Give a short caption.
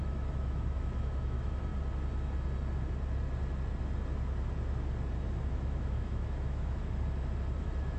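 Helicopter turbine engine and rotor running steadily in cruise flight, heard inside the cabin: a heavy low drone with a steady high whine on top.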